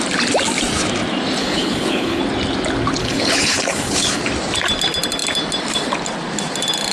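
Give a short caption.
A landing net dipped and moved through river water, splashing a few times, over the steady rush of the swollen river.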